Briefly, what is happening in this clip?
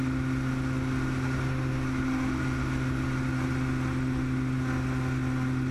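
E-flite Apprentice RC trainer's electric motor and propeller, heard from a camera on the plane itself.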